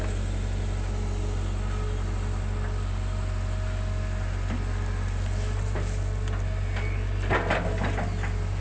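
Hitachi hydraulic excavator running steadily while digging, heard from the operator's cab: a low engine drone with a faint steady hydraulic tone. A short cluster of knocks and clatter about seven seconds in, as the bucket works the mud.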